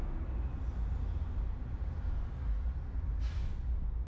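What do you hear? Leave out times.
Steady low rumble of a car driving through city traffic, with tyre and road noise.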